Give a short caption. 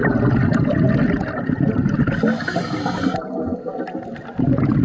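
Scuba diver breathing through a regulator underwater: long gurgling bursts of exhaled bubbles, about four breaths, each with a short hiss of inhalation between them.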